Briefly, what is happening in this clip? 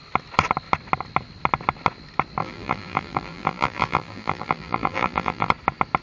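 Mountain bike (a Mongoose XC Salvo Comp full-suspension) rattling and knocking as it rides over a bumpy dirt-and-grass trail, a rapid, irregular patter of small knocks.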